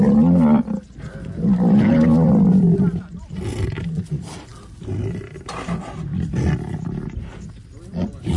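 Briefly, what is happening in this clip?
Deep, loud animal calls from lionesses attacking a Cape buffalo and her newborn calf. The calls come in separate bouts.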